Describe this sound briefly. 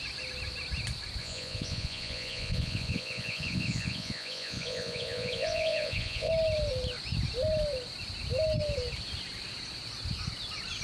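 Outdoor birdsong: songbirds chirping in quick trills over a steady high-pitched insect drone.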